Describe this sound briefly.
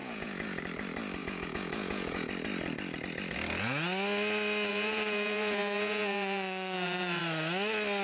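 Husqvarna two-stroke chainsaw running just after starting, its throttle blipped up and down a few times.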